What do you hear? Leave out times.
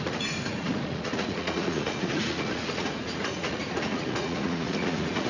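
Freight train of tank cars rolling past on steel rails, wheels clicking over the rail joints.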